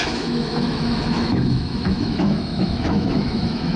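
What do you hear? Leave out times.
Doosan DX225LCA excavator's diesel engine running steadily while the machine digs, with scattered knocks and clanks from the digging.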